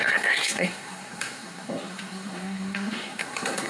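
Computer keyboard keystrokes as a web address is typed: a single click about one and a half seconds in, then a quick run of four clicks near the end.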